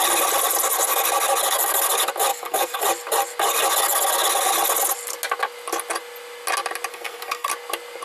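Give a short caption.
Sharpening stone on a guided-rod knife sharpener rubbing quickly back and forth along a kitchen knife's edge, a steady scraping.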